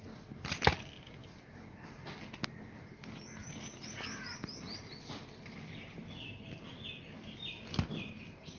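Birds chirping in the background in quick repeated runs of short high notes. Two sharp knocks stand out, the louder about half a second in and another about seven and a half seconds in.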